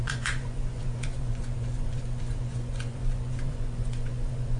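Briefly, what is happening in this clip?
Small metallic clicks and ticks of a mini screwdriver turning screws into a fishing reel's end-plate parts.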